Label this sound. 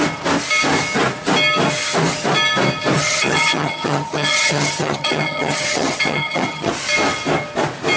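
steam locomotive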